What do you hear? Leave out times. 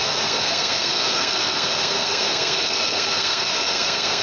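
F-35 fighter's F135 turbofan engine running at low power while taxiing.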